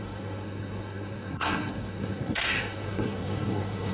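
A snooker shot: a sharp click of the cue tip striking the cue ball, then about a second later a louder crack as the cue ball hits the pack of reds and splits them.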